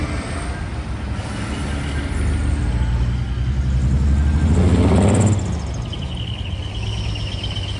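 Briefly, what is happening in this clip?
Decorated heavy trucks driving slowly past, their diesel engines rumbling and growing louder as one passes close.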